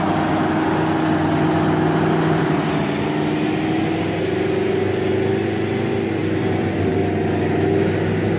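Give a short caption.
Oshkosh heavy military truck's diesel engine running under load as it crawls through mud.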